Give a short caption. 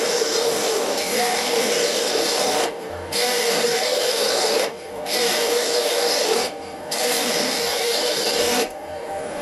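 A turning gouge cutting a spinning wooden spindle on a wood lathe: a continuous scraping, shaving hiss of wood being peeled away.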